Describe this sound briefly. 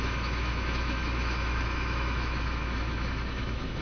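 Chenglong 375 truck's diesel engine running steadily, heard from inside the cab while driving.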